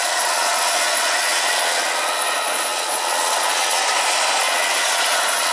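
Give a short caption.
Jakadofsky Pro 6000 gas turbine of a large model Gazelle helicopter running with a steady high whine.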